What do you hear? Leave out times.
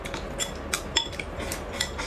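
Wooden chopsticks clicking and scraping against a porcelain rice bowl as rice is shoveled from the bowl's rim into the mouth: a rapid, irregular run of small taps.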